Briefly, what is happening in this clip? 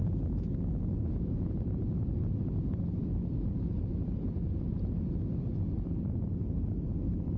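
Airliner accelerating down the runway on its takeoff roll, heard from inside the passenger cabin: the engines and the wheels on the runway make a loud, steady low rumble.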